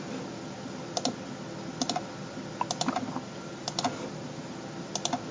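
Computer mouse button clicking, about five or six quiet clicks roughly a second apart, each a quick press-and-release pair, as sketch corners are selected one by one.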